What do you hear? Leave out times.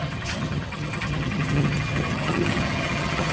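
Street ambience with a rumble on the microphone and indistinct voices.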